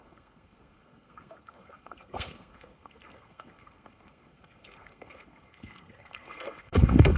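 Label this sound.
wind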